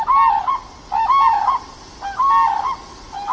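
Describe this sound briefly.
Sandhill cranes calling.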